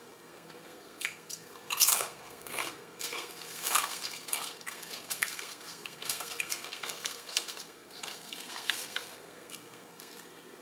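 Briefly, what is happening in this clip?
Close-miked chewing of a mouthful of sub sandwich, with scattered wet mouth clicks and smacks.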